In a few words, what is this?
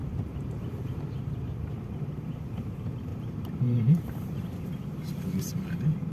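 car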